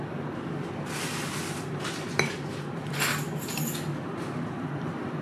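Dishes and cutlery clinking and scraping, with one sharp ringing clink about two seconds in, over a steady low hum.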